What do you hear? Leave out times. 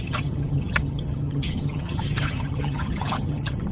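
A hooked fish thrashing at the water's surface, making irregular splashes.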